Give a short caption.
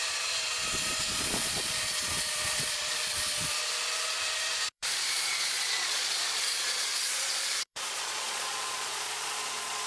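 Electric power tools working wood in several short takes: an angle grinder with a carving disc shaping a log, a chainsaw cutting into a log slab, and a grinder-type disc sander on a slab. A steady motor whine with four brief breaks between takes.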